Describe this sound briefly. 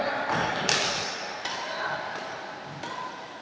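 Voices calling out.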